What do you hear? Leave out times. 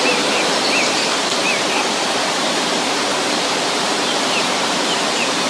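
Small forest stream running steadily over rocks.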